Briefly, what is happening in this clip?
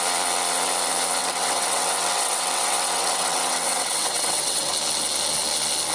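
Motor scooter engine running under way, its pitch rising and falling several times as the ride goes on, with a steady high whine above it.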